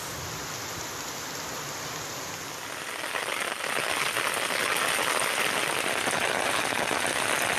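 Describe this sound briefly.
Heavy rain falling, a steady hiss.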